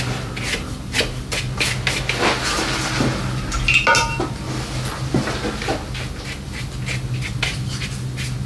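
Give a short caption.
Brush strokes and handling on wet watercolour paper: scattered soft clicks and scrapes.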